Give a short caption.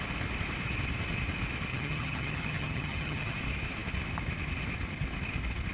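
Honda Ruckus scooter's small single-cylinder engine running steadily at cruising speed. Wind rushing over the microphone largely covers it.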